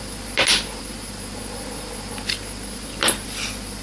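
Short, sharp clicks of steel calipers and brass pen-kit parts being handled as the calipers' jaws are closed on the parts: a quick double click about half a second in, the loudest, then single clicks a little after three seconds and at the end.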